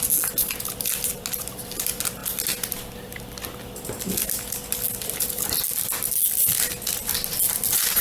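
Shiny foil wrapper of a Topps baseball card pack crinkling and tearing as it is picked open by hand, in irregular crackles. The crackles ease off for a moment partway through, then come thicker and louder, with one sharp snap near the end.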